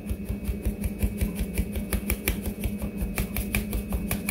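Hand-held plastic mesh sieve being shaken to sift flour into a bowl: a rapid run of light ticks, several a second, over a faint steady hum.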